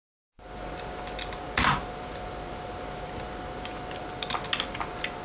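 Computer keyboard keystrokes: one loud clack about one and a half seconds in, then a quick run of lighter key taps near the end, over a faint steady hum.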